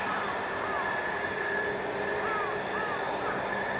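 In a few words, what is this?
machine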